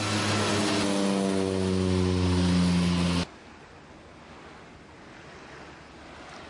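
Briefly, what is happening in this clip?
Low-flying aircraft.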